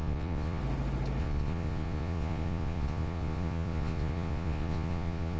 berlin: liberdastraße - the city, the country & me: generator
the city, the country & me: august 20, 2010